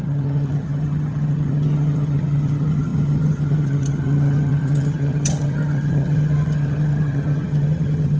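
A few sharp metallic clicks of a screwdriver against the aluminium carburetor and body of an OS 46AX model two-stroke engine while it is being taken apart. They come over a steady low background hum.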